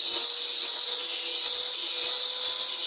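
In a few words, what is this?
angle grinder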